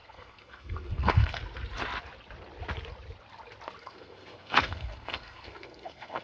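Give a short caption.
Shallow rocky creek trickling over stones, with scattered sharp clicks and a few low bumps.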